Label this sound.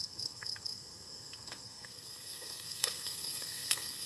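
insects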